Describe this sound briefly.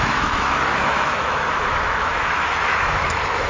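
Turbofan engines of a British Airways CityFlyer Embraer regional jet on landing approach, passing low.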